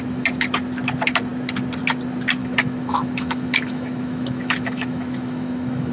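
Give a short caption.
Computer keyboard being typed on in short, irregular runs of keystrokes.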